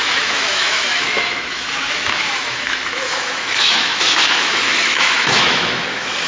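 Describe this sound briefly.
Ice hockey game heard from the stands: a steady hiss of skates on the ice under the background chatter of spectators, with scattered sharp knocks of sticks and puck.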